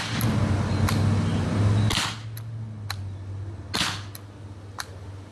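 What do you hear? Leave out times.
A Mercury Rise Torpedo Revolver (TR50), a CO2-powered .50-calibre launcher, firing darts shot after shot.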